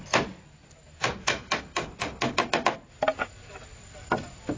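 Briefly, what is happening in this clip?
Claw hammer driving nails into wooden boards.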